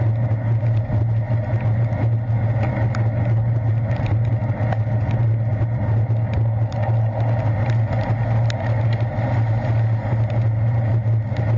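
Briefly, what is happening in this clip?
Steady, loud, muffled rumble of a bicycle riding on a wet path, picked up by a GoPro Hero 2 on the handlebars: wind and road vibration through the mount, with a few faint clicks.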